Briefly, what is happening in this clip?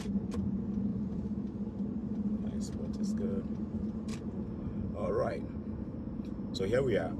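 Car cabin noise while driving: a steady low engine and road drone, heard inside the car.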